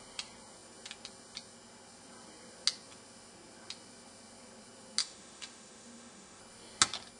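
About a dozen sharp, scattered clicks as a small flat metal blade pries and levers at the plastic frame and circuit-board edge of an Alcatel One Touch 918D mobile phone. The loudest click comes near the end.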